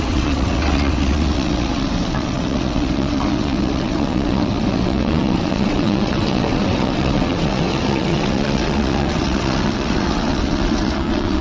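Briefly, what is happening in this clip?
Heavy diesel machinery running steadily: a Tata Hitachi crawler excavator working close by.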